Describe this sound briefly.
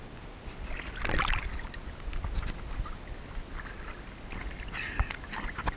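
A child jumping into a swimming pool.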